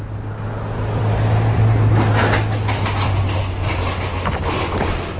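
Low, steady engine drone that swells to a peak about one and a half seconds in and then fades, as of a motor vehicle passing, with a cluster of sharp clicks and knocks near the middle.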